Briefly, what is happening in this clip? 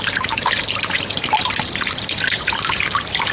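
Water from a small rock cascade trickling and splashing into a garden pond, with many separate drips falling on the water surface.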